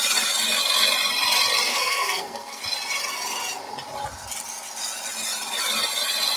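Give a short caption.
Turning tool cutting a spinning wooden spindle on a wood lathe: a steady hiss of shavings peeling off, in passes.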